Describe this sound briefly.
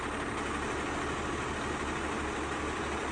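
TTC streetcars running on the loop track: a steady running noise.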